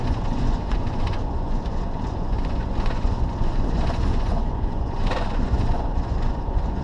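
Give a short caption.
Cockpit noise of a Bombardier Global Express business jet on final approach and landing: a steady rush of airflow and engine noise from its turbofans.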